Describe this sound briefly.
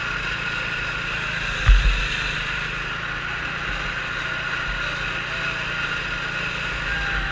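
Small 120cc youth racing snowmobile engine running at a steady pitch as the sled drives along the course.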